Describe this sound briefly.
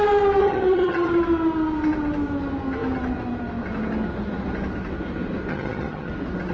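Federal Signal Thunderbolt 1000 rotating outdoor warning siren sounding a steady wail.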